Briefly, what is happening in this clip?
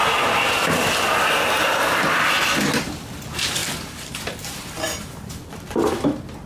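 Siegley StS #7 bench plane taking a long shaving along a pine board.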